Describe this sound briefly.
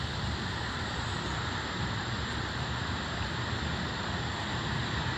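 Steady outdoor background noise: an even hiss over a low hum, with no distinct events.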